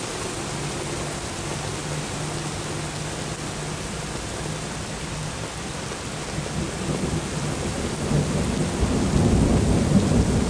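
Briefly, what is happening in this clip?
Night thunderstorm: steady rain with thunder.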